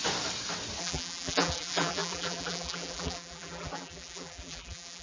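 Squid rings and garlic frying in hot oil in a pan, sizzling steadily, with a few knocks of a utensil against the pan in the first half; the sizzle slowly dies down.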